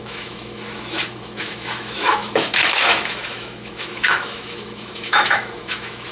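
Kitchen knife cutting warm pita bread on a plastic cutting board: scattered taps and scrapes of the blade against the board, the loudest cluster about three seconds in.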